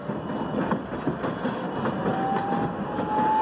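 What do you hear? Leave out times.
R32 subway train running on the rails, heard from inside the front car: a steady rumble and clatter of wheels on track.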